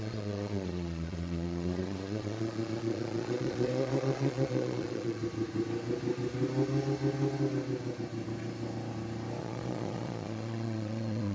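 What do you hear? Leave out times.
An off-road 4x4's engine running under load, its revs rising and falling.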